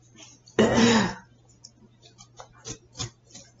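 A woman briefly clears her throat about a second in. After that come a series of faint light clicks and taps, as tarot cards are handled and laid on the table.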